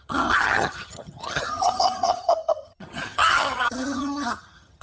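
A man laughing hard in bursts. The laughter breaks off abruptly about three seconds in, then starts again.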